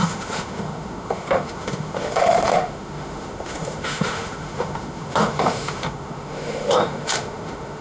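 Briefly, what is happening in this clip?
Kitchen handling noises on a wooden cutting board: scattered light clicks, taps and knocks as things are picked up and set down.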